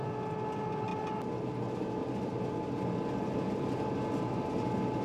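A 1990 Riecam RBM 230 sugar beet harvester at work, heard from inside its cab: the steady running of its six-cylinder Deutz diesel mixed with the harvesting machinery, with a steady whine over a rough rumble.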